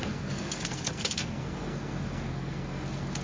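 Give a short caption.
Sherp ATV's diesel engine running steadily as it drives.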